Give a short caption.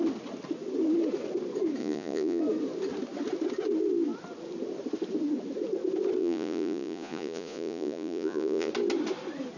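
A flock of domestic pigeons of the Macedonian Dunek breed cooing, many birds overlapping in a continuous low warbling chorus.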